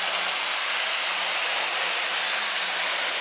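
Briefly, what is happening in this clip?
Heavy super stock pulling tractor's turbocharged diesel engine running flat out as it drags the weight sled down the track: a loud, steady roar with a thin high whine held above it.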